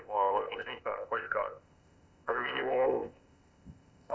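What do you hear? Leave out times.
Only speech: a thin, narrow-band voice talking.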